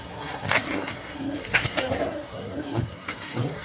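Pigeons cooing in short low calls, with a few sharp knocks and clatters scattered through.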